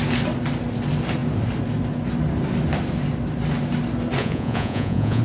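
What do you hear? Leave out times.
Brown paper bag stuffed with hay crinkling and rustling in the hands as its gathered top is tied shut with rope, in a few irregular soft rustles over a steady low hum.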